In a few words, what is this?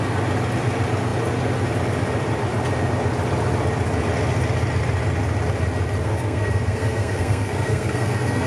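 diesel locomotive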